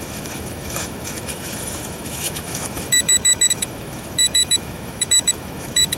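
Garrett Pro-Pointer pinpointer beeping in rapid pulses as it is pushed into a plug of soil, signalling a metal target. The probe first scrapes faintly through the soil. About two and a half seconds in, the beeping starts in short bursts and becomes a continuous fast pulse near the end.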